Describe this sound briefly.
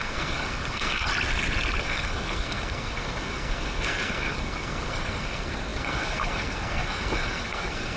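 Water sloshing and splashing close to a camera held at the surface while a person swims.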